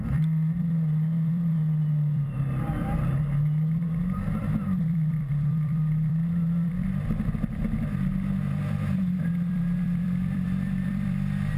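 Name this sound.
car engine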